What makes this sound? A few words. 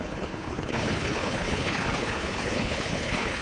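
rain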